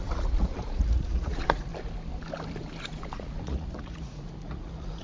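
Wind buffeting the microphone and choppy lake water slapping against the boat's hull, with scattered small clicks and knocks. A faint low steady hum comes in about one and a half seconds in.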